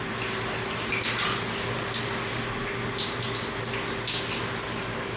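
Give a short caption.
Water running steadily from a hand-held hose onto a husky's wet legs and body and splashing on the tiled floor of a small bathroom, with a faint steady hum underneath.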